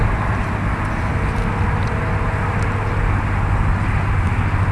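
Steady low outdoor rumble, with a faint steady hum that comes and goes.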